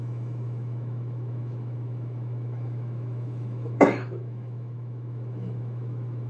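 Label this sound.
cough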